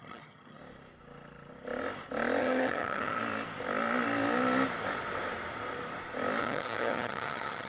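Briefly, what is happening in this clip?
Dirt bike engine heard from the bike itself, revving up and down as the rider accelerates and backs off the throttle.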